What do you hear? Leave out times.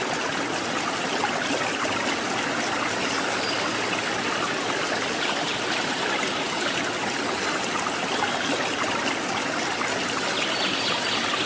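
Steady rushing, trickling water noise, like the flow of an aquarium's water circulation, with a few brief higher-pitched sounds rising above it now and then.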